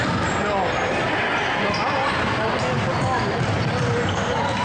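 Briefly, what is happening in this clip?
Basketball game play on a gym's hardwood court: a ball bounced and dribbled, sneakers squeaking in short high chirps, and a steady hubbub of spectators' and players' voices filling the hall.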